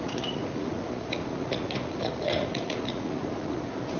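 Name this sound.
object handling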